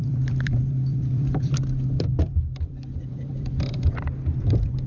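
Steady low hum of a bass boat's electric trolling motor, with scattered clicks and knocks from the spinning reel and rod as a small bass is reeled in.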